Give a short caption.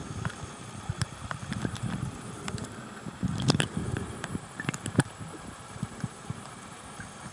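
Underwater sound just below the surface.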